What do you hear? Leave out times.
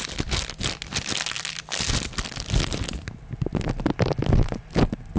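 Thin clear plastic crinkled and crumpled right against a microphone, a dense crackling throughout.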